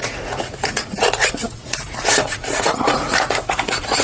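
A small cardboard box being opened and a white plastic smart-switch module slid out and turned in the hands: rustling and scraping of card with an irregular string of sharp clicks and taps of plastic.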